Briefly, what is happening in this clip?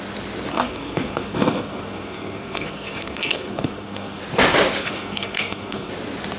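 Hands handling model railway scenery close to the microphone: irregular small clicks, taps and rustles.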